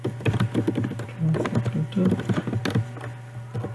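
Computer keyboard keys clicking in a quick, irregular run of keystrokes, over a steady low hum.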